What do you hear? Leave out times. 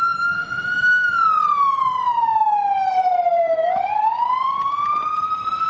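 Ambulance siren wailing.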